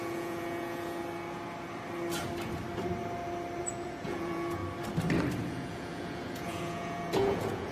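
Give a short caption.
Hydraulic power unit of a vertical metal-chip briquetting press running with a steady hum, with a few sharp clicks and knocks as the press works.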